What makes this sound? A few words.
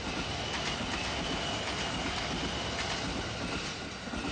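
train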